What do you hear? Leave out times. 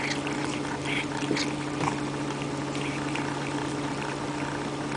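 A cat eating soft bits of macaroni and chicken.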